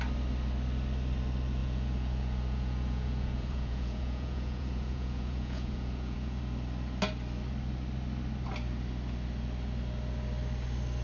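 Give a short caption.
Kubota U27-4 mini excavator's diesel engine running steadily while the hydraulic arm and clamp bucket are worked. Occasional sharp knocks ring out over the engine.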